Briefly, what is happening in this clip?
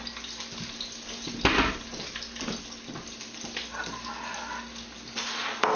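Pieces of red snapper shallow-frying in hot oil in a wok as they are browned: a continuous sizzle with irregular crackles and pops.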